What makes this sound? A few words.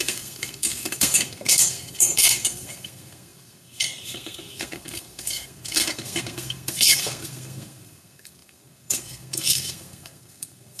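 metal utensils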